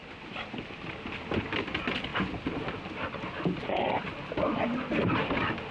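Several dogs play-fighting on a wooden deck: short whines and vocal noises with panting, scuffling and claws clicking on the boards, and a louder cry about three and a half seconds in.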